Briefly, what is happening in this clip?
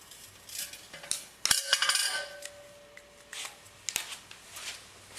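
Light metallic handling noises on a steel workbench: a few short scratchy marker strokes on the aluminium tube.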